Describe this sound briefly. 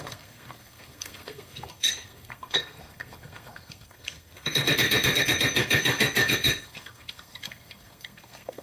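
Boston terriers licking and lapping soft food from ceramic bowls: a run of small wet clicks and taps of tongue against bowl.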